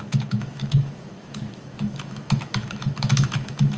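Typing on a computer keyboard: a run of quick, uneven key clicks.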